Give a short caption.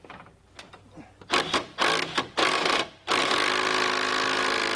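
Cordless drill running under load into log bracing: a long run, another after a pause.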